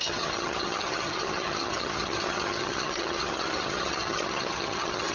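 Steady hum of an idling vehicle engine, with two sharp clicks, one just after the start and one about three seconds in.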